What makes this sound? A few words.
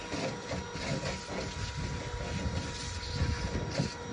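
vacuum cleaner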